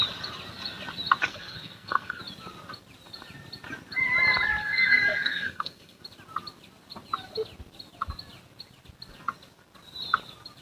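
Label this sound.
chicken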